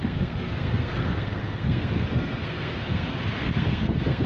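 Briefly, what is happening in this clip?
Car driving on a wet road, heard from inside: steady road and tyre noise with wind buffeting the microphone.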